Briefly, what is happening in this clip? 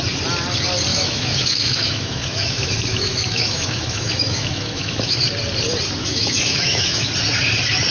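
Many small birds chirping continuously over a low murmur of voices.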